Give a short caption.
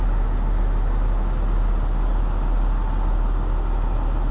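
Steady wind and road noise on the microphone while travelling along a road: a heavy, even rumble with a hiss over it, starting abruptly and holding level.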